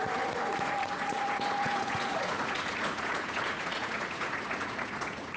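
Audience applauding, a dense spread of many hands clapping that tapers off near the end. A steady high held tone sounds over the clapping for the first two seconds or so.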